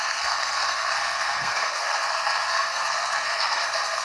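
Studio audience applauding with steady, even clapping, played through a television's speaker.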